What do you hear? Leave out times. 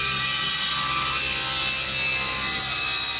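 Table saw ripping a sapele board lengthwise along the fence.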